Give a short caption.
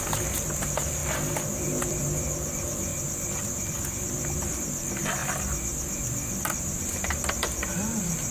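Crickets trilling steadily at a high pitch, with a few sharp clicks now and then.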